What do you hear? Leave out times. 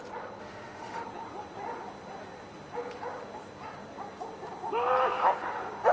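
A black German Shepherd barking repeatedly at the trial helper, guarding him during a protection exercise.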